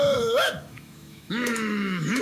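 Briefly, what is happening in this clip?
A man's voice making drawn-out, exaggerated non-word vocal sounds.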